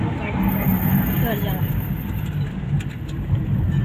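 Road and engine noise inside a moving car's cabin: a steady low rumble, with faint voices under it.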